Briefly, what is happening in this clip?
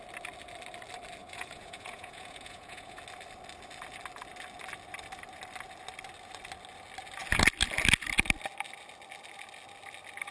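Muffled underwater sound heard through a GoPro's waterproof housing as the camera hangs below the surface: a steady low hum with a faint tone slowly rising in pitch.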